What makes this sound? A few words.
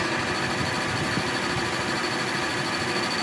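metal lathe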